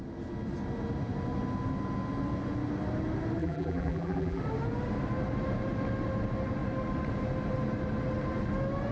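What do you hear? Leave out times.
Rolls-Royce Trent XWB turbofan of an Airbus A350-900 spooling up to takeoff thrust, heard from inside the cabin.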